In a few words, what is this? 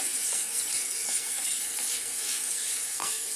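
coffee roaster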